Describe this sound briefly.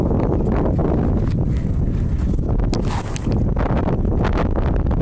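Wind rumbling on the microphone of a camera riding on a moving bicycle, with irregular rattling and knocks from the bike and its mount as it rolls over the path.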